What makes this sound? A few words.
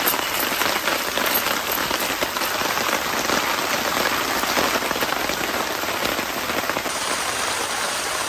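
rain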